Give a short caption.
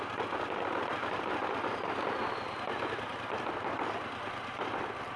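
Fireworks display.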